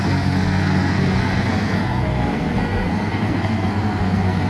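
Tracked rice combine harvester running steadily while cutting and threshing standing rice: a constant engine-and-machinery sound with a low hum.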